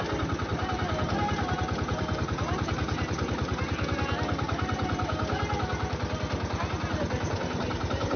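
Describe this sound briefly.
Engine of a motorized outrigger boat (bangka) running steadily under way, a loud, even, fast-pulsing drone.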